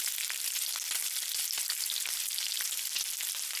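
Bacon frying on a hot griddle: a steady sizzle crowded with sharp pops and crackles of spitting fat.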